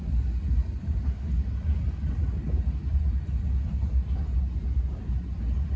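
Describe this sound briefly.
Double-stack intermodal freight train's well cars rolling past at speed.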